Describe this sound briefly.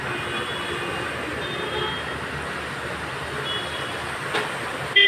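Motor traffic wading through floodwater: a steady wash of engines and water, with short horn toots here and there.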